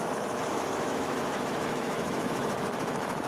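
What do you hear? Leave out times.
Helicopter running steadily, heard from on board.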